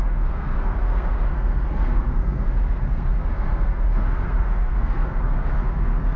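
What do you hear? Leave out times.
A car driving on a city street: the engine and tyres give a steady low rumble.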